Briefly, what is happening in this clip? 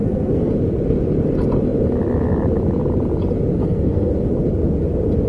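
Zebra doves calling.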